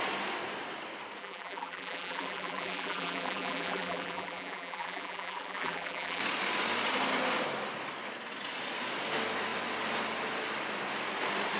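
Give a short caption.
Forklift with a paper-roll clamp attachment running.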